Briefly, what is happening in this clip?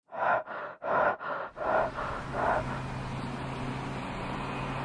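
Car engine.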